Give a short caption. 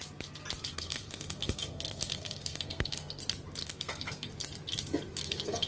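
Whole black mustard seeds frying in hot mustard oil in a kadai, a steady sizzle full of tiny crackles as the tempering seeds start to splutter.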